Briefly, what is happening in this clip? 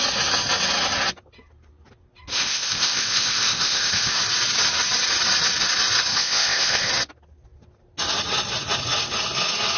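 Gas-shielded MIG welder arc welding steel: a few short bursts of crackling arc early on.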